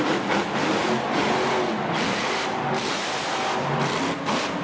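Monster truck engine revving hard, its pitch swooping up and down again and again as the truck jumps onto and drives over crushed cars.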